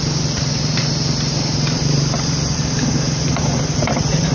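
Steady high-pitched chirring of insects in dry grassland, with a faint low drone of a distant motorcycle engine underneath. A few short, sharp chirps come in the second half.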